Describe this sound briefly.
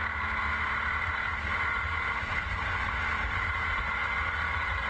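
Formula Vee racing car's air-cooled Volkswagen flat-four engine running hard at racing speed, heard from the car itself, its pitch falling and climbing again several times as the driver lifts and accelerates through corners.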